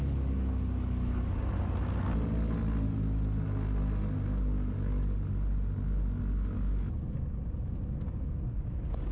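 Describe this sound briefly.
The twin Lycoming O-540 piston engines of a Britten-Norman Islander running at low power, heard inside the cabin during rollout and taxi after landing.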